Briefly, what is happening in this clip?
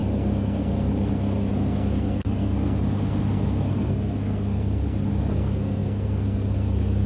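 Tour boat's engine droning steadily at speed, with the churning wake rushing behind the stern.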